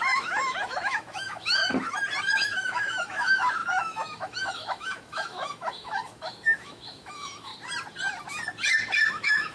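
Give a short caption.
Kuvasz puppies whimpering and yelping.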